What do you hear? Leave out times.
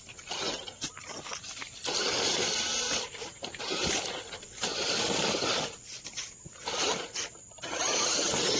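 Electric motors and gearboxes of toy radio-controlled 4x4 rock-crawler trucks whining in stop-start bursts of throttle.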